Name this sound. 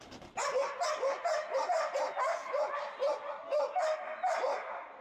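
dog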